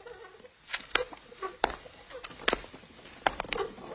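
Scattered light clicks and taps, about half a dozen, irregularly spaced over faint background sound.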